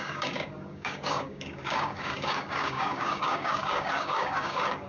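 A ladle scraping and rubbing around a steel pot while stirring thick yogurt-masala curry gravy, in a run of uneven strokes.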